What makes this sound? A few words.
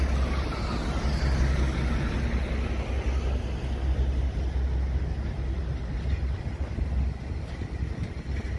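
diesel locomotive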